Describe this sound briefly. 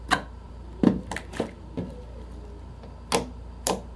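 Fingers pressing and poking slime, pushing air out of it in a series of sharp clicking pops, about nine, spaced irregularly.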